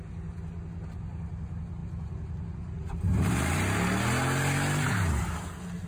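2006 Chevrolet Monte Carlo SS's 5.3-litre V8 idling, then revved hard for about two seconds, a bit past halfway, as the front tires spin and squeal on the pavement in a short burnout; the revs climb, then fall back to idle.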